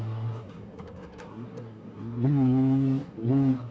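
Side-by-side off-road buggy's engine, heard from inside the open cockpit: it eases off about half a second in, a few sharp ticks come through, then it revs up and back down twice in the second half.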